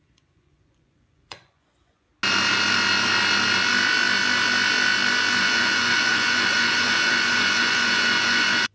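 Electric food processor motor running steadily, blending liquid cheesecake batter of cream cheese, eggs, sugar and cream until smooth. A click comes a little before the motor starts abruptly about two seconds in, and the motor cuts off sharply near the end.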